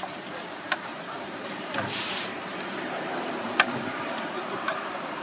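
Wooden chopsticks tossing noodles in a stainless steel bowl, with a few sharp taps of the chopsticks on the metal, the loudest near four seconds in. A brief hiss comes about two seconds in.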